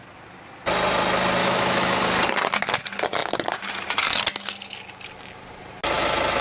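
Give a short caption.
Plastic toys, such as toy trucks and small hollow plastic balls, cracking and crunching under a slowly rolling car tyre, over a car engine's steady hum.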